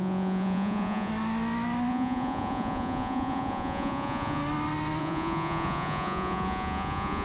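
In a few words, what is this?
race car engine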